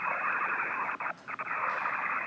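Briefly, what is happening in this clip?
Loud, steady hiss of static, thin and without any deep or high part.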